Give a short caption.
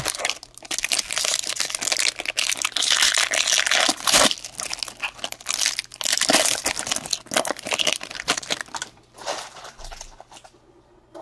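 Foil wrapper of a trading-card pack being torn open and crinkled by hand.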